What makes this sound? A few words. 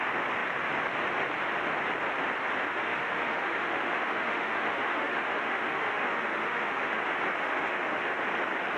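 applause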